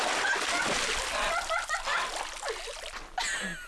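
Water splashing and sloshing as a person thrashes about in shallow creek water, thinning to dripping and trickling. Brief vocal sounds come in the second half.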